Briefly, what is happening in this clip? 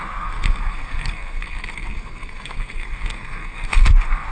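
Mountain bike riding over dirt singletrack: a steady rushing of tyres and wind on the microphone that rises and falls with speed, broken by frequent rattles, knocks and low thumps as the bike hits bumps and roots.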